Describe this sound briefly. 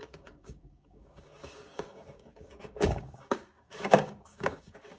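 Handling noises from unboxing a tablet.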